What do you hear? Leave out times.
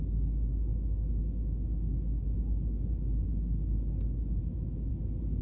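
Airliner cabin noise in flight.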